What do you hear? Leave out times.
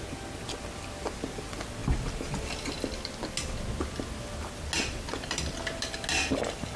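Close-up eating sounds: Korean fried chicken being chewed.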